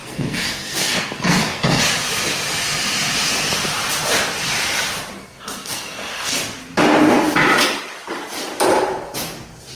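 A drywall finishing tool on an extension handle scraping steadily along a joint for a few seconds. About six and a half seconds in comes a sharp loud knock, then a few smaller clatters as the tool and handle are handled.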